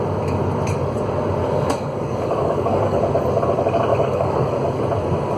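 Two light clicks, then pasta cooking water pouring and splashing from a tilted steel pot for a few seconds, over a steady hiss.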